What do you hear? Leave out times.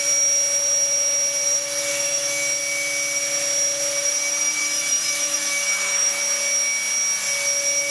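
Align T-Rex 600 electric RC helicopter hovering: its electric motor and drive whine steadily at a constant pitch over the whir of the rotor blades.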